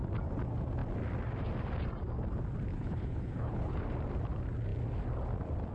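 Small boat running across open water: a steady low rumble from its motor and hull, with wind buffeting the microphone.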